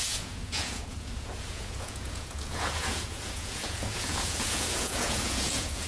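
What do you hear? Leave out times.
Plastic protective wrapping rustling and crinkling in irregular bursts as a flat-screen TV panel is slid out of it.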